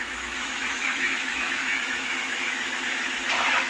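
Engine of an open safari game-drive 4x4 running steadily as it moves slowly past, with a brief louder rush about three and a half seconds in.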